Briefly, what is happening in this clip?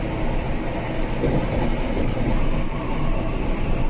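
Steady cabin drone of a luxury coach bus cruising at highway speed: engine hum mixed with tyre and road rumble.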